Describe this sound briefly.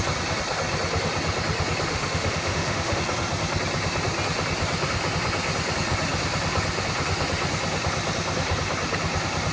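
A.B. Farquhar steam traction engine running steadily.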